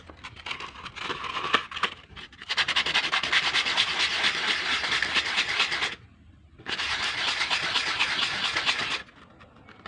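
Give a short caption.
Short piece of PVC pipe worked by hand.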